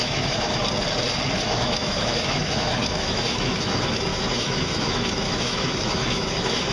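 Pedal-and-solar-powered boat under way, its pedal chain drive running with a steady mechanical noise over the wash of water and wind.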